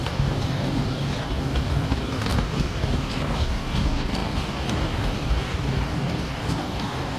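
Model railway train running on its track, heard close up from a wagon behind the locomotive: a steady motor hum under a rattling rush of wheels on rail, with scattered clicks as the wheels cross rail joints and points.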